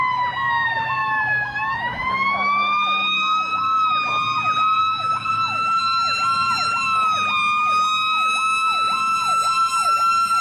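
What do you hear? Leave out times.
Fire trucks going by with sirens sounding: one siren wails, its pitch rising and falling.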